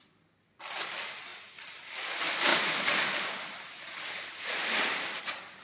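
A white plastic cover rustling and crinkling as it is moved about, starting about a second in and swelling twice.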